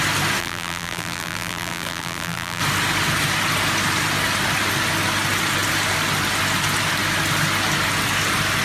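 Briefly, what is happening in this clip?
Steady trickle and rush of aquarium water circulation, with a low, even hum from the filtration pump.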